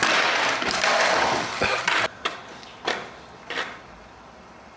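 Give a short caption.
Skateboard wheels rolling on concrete, with sharp clacks and scrapes of the board on the rail and ground, in two runs.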